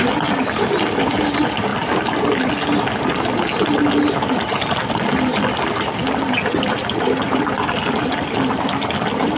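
Fish-and-vegetable curry boiling vigorously in a pan: a steady bubbling with scattered sharp pops, two of them louder than the rest.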